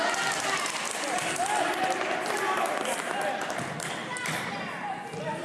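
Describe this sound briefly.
Basketball game on a hardwood gym floor: the ball bouncing and short high squeaks typical of sneakers.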